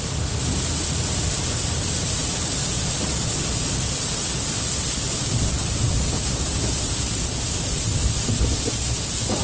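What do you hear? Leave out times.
Car running along a wet road, heard inside the cabin: a steady engine and tyre rumble with the hiss of tyres on wet pavement.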